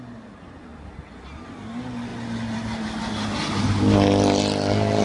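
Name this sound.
rally car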